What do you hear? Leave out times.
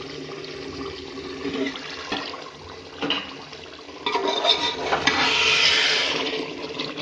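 Potatoes in watery tomato gravy bubbling at a boil in an aluminium pot.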